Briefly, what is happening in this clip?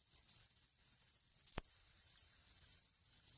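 Pine cricket (Xenogryllus marmoratus) singing its 'chin-chiro-rin' call: short, high chirps repeated in a steady run. A few sharp clicks come through now and then.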